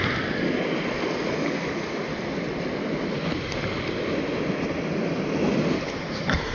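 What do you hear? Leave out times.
Small waves washing onto a sandy beach, with wind buffeting the microphone. A few sharp clicks stand out.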